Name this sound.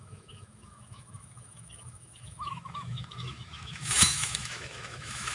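grass rustling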